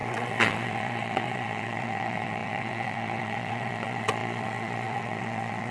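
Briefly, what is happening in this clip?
Steady low electrical hum of a running appliance.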